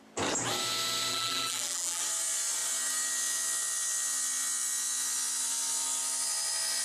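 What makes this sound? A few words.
table saw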